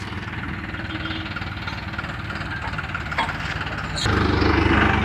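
John Deere 5310 tractor's three-cylinder diesel engine running steadily, much louder from about four seconds in.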